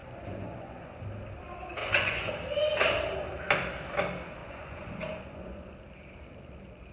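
Kitchen utensils clattering: about five sharp clinks and scrapes of a knife and kitchenware, spaced roughly a second apart in the middle of the clip, the loudest about two to three seconds in.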